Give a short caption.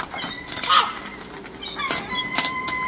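Transfer tape being peeled back off a vinyl decal on a car's paintwork, giving a string of sharp crackles and clicks. High whistled bird calls sound several times over it.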